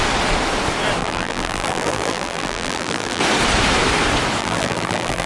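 Sea surf washing onto a sandy beach, a steady noisy wash that swells a little near the end, with some wind buffeting the microphone.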